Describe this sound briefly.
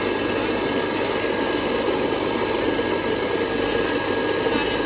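Small electric wheat cleaning machine running steadily: motor hum and whir with grain rushing through the sieve and pouring out of the chute.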